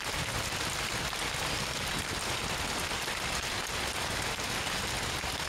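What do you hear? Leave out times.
Light rain falling: a faint, even hiss scattered with sharp ticks of individual drops.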